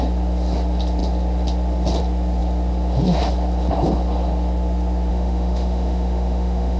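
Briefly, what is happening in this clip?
Steady electrical mains hum.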